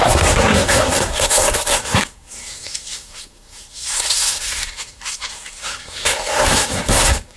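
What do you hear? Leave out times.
A brush scrubbing a muddy sneaker back and forth. Scattered rubs and knocks come first.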